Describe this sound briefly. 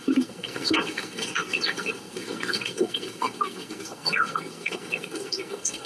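Water glugging out of an upturned plastic gallon jug as it is chugged, with irregular bubbling plops as air gulps back into the jug.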